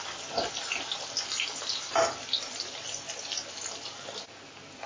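Sliced onion frying on high flame in hot mustard oil in a kadhai, a steady sizzle with scattered crackles. A single sharp metallic clink comes about two seconds in, and the sizzle goes quieter about four and a half seconds in.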